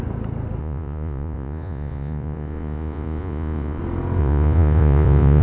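Lexmoto Diablo 125cc motorbike engine running on the move, a low steady drone under road and wind noise. The pitch climbs and the sound grows louder through the second half as the bike accelerates.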